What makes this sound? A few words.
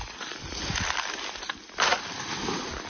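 dry leaves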